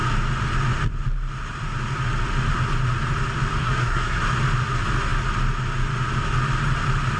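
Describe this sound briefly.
Mercedes 300D diesel car driving at a steady cruise, its engine rumble mixed with road and wind noise.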